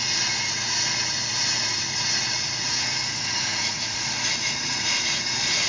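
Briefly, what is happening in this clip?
AMMCO brake lathe making a fast cut across the face of a large brake rotor: the cutting bit's steady machining hiss with high whining tones over the lathe's hum.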